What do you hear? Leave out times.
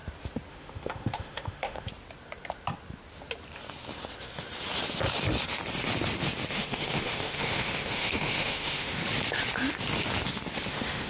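Light scattered clicks and taps from a small plastic squeeze bottle being handled.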